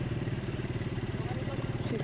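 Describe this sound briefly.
Small youth quad ATV engines running on sand, their revs rising and falling as the riders throttle.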